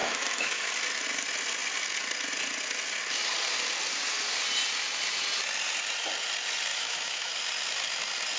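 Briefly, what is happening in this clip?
Chainsaw cutting slots into a log, its motor pitch dipping and rising as the chain bites into the wood.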